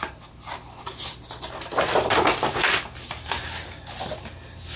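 Handling of an album's paper and plastic packaging and photobook: faint rustling, a louder rustle about two seconds in, and one sharp click or tap just before the three-second mark.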